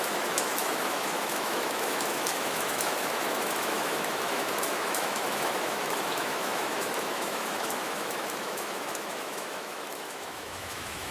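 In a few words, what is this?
rain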